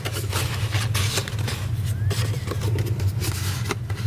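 Red cardstock rustling and crackling as it is handled and folded by hand, in short irregular bursts, over a steady low hum.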